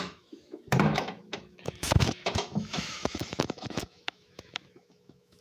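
Metal cabinet door of an EST iO500 fire alarm control panel being swung shut, with clacks, rattling and clicks, loudest in the first half. A single loud clack comes near the end.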